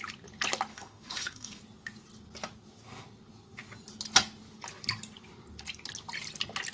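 Hands swishing and rubbing raw chicken pieces in a bowl of water: irregular small splashes and drips, the loudest splash about four seconds in.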